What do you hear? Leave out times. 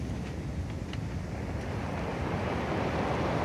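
Ocean surf washing up a beach of rounded cobbles and raking back over the stones.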